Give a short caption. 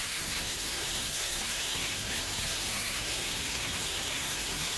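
A high-pressure cleaning lance spraying onto a graffitied brick wall: a loud, steady hiss of jet and spray as the paint is blasted off.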